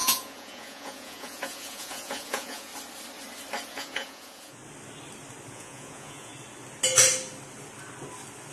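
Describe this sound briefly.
A metal spoon and a slotted steel spatula scrape and clink against a nonstick frying pan as onion masala is stirred.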